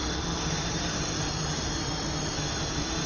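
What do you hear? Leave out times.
Quadcopter's electric motors and propellers buzzing steadily as it hovers and flies low.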